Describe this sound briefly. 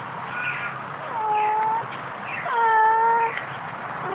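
Domestic cat singing: a run of four drawn-out meows.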